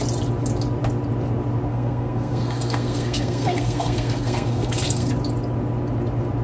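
A pot of stew simmering on a gas stove, small bubbling pops and drips over a steady low hum.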